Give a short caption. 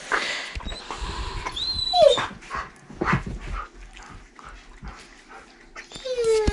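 Dogs scuffling on a couch.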